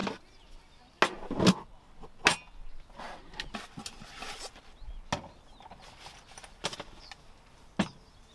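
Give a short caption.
Camping gear being handled: a run of knocks, clinks and rustling as items are taken out of a plastic storage crate and set down on its wooden lid.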